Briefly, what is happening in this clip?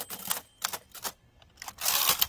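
Fast typing on a 1925 Remington Model 2 portable typewriter: its typebars clack against the platen in quick continuous runs, broken by a few short pauses.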